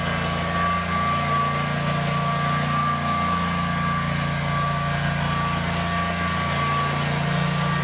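Dixie Chopper XCaliber zero-turn mower's engine running steadily as the mower drives and turns, its pitch wavering slightly, with a steady high whine over it.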